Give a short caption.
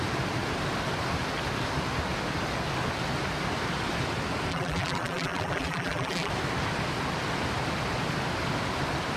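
Mountain stream's current rushing steadily and loudly, an even roar of white water.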